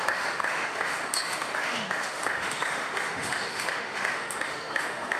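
Table tennis ball clicking off bats and table in a rally, over a dense, irregular patter of clicks and a murmur of voices from the surrounding tables in the hall.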